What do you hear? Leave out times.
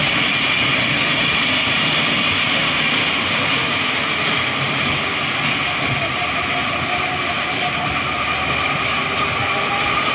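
Wacky Worm kiddie coaster cars rolling along the steel track with a steady rumble and rattle of the wheels on the rails.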